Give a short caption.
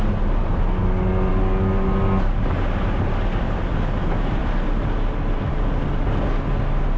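Inside the cabin of a Honda Civic Type R (FK8), heard on the highway.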